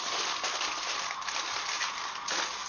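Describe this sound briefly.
Aluminium foil crinkling and crackling as it is folded and pressed by hand into a wrapped parcel.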